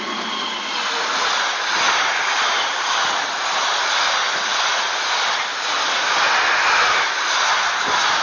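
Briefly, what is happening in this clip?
Passing trains on an electrified railway, heard in separate cuts. The loudest is a DB Class 185 electric locomotive and its train going past close by: a dense, loud rattle with wheels clicking steadily over the rails.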